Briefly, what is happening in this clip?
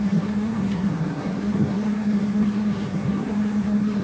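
Steady low mechanical hum with a faint hiss, the room tone of a small enclosed room.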